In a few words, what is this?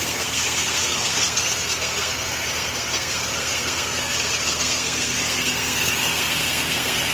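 tractor engine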